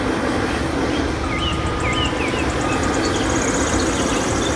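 Caterpillar 980K wheel loader's diesel engine running steadily as it works a pile of grain, with faint bird chirps behind it.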